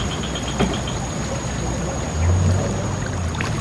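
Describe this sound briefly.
Shallow river water running steadily over stones.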